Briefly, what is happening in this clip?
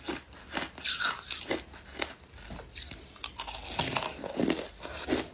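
Shaved and refrozen ice being bitten and chewed, a dense run of crisp crunches that keeps going without a break.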